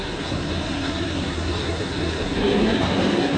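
Steady low hum and hiss with no distinct events, growing a little louder about two and a half seconds in.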